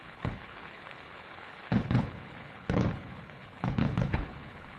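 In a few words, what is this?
fireworks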